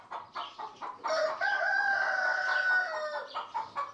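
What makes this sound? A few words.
rooster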